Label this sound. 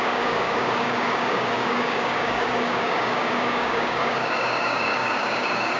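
diesel locomotive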